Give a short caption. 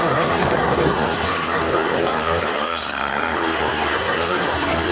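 Several kart cross buggies' motorcycle engines revving together, their overlapping pitches rising and falling as the drivers accelerate and lift off around the track.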